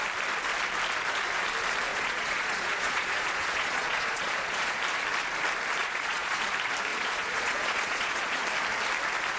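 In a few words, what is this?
applause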